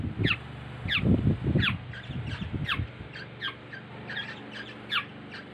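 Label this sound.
oriole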